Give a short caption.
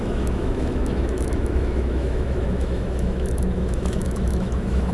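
A spinning reel being wound in on a light rock-fishing rod as a small sea bass is played and landed, over a steady low rumble with scattered light clicks.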